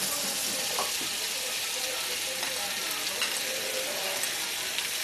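Spiced masala sizzling in hot mustard oil in a wok as a heap of shredded bottle gourd is tipped in, a steady sizzle with a few light clicks of the pieces landing.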